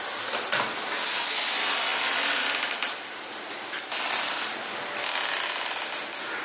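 Brewery machinery running loud, a dense rattling hiss that swells and eases in stretches.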